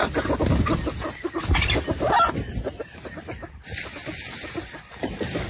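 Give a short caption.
Wild jungle chicken clucking.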